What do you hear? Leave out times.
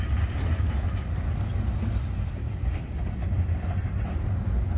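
Freight cars of a passing train rolling over the rails, a steady low rumble with wheel clatter.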